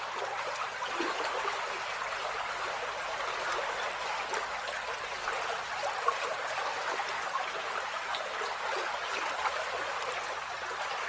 Lithuania, Vyzuonos, outflow from the tube
waters outflow from the tube
23 November 2011, 13:28